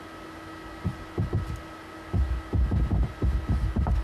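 Felt-tip marker writing on a whiteboard: a run of short low taps and scrapes, one per pen stroke, starting about half a second in and coming thick and fast from about halfway. A faint steady electrical hum lies underneath.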